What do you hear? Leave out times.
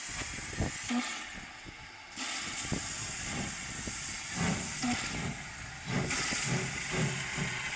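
Narrow-gauge steam locomotive pulling away with its train.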